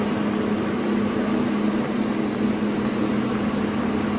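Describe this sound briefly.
Automatic TIG welding machine welding a circumferential seam on a water heater tank: a steady hum over an even hiss.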